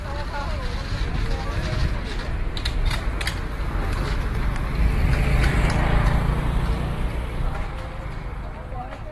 羅東運動公園, Luodong Township - Under the tree
Under the tree, Hot weather, Traffic Sound, A group of people playing chess
Sony PCM D50+ Soundman OKM II